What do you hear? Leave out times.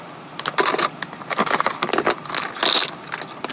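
Hands unpacking and sorting small items: packaging rustling in spells, with many sharp clicks and light knocks as things are handled and set down.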